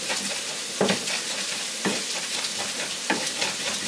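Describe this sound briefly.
Wooden pestle grinding ingredients by hand in a grinding bowl.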